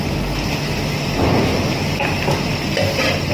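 Food sizzling in a frying pan as it is stirred with a metal utensil, with a few sharp clicks and scrapes of the utensil against the pan in the second half.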